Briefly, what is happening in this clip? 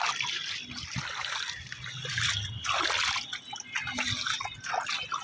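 Water splashing and trickling underfoot as bare feet step across a wet concrete roof, in irregular soft bursts.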